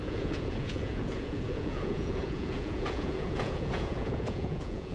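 A moving passenger train's coach running over the track, heard from the coach's open door or window: a loud, steady rumble with the wheels clicking irregularly over rail joints.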